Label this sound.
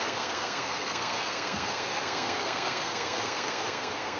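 river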